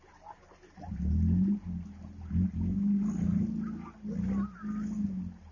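Engine of a stuck off-road 4x4 revving in repeated bursts as it strains to climb over river rocks. It is loud and low, starts about a second in, and rises and drops several times.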